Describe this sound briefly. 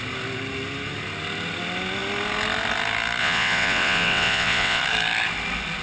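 Several sport motorcycles riding in a group, their engines revving up and down so the pitch rises and falls with throttle and gear changes.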